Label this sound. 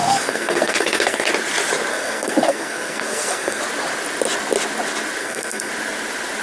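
cat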